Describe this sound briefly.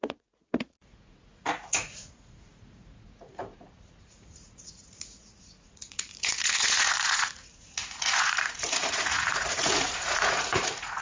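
Dry, hard soap crunching and crumbling as it is broken apart, after a few faint taps.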